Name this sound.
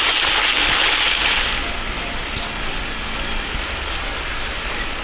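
frying meat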